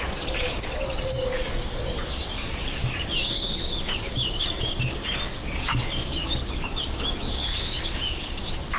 Sound effects > Animals
PORTUGAL MORNING LAKE 5
Some recordings made around sunrise closer to a lake near a forest. Frogs and birds can be heard, Unprocessed recordings made with Zoom recorder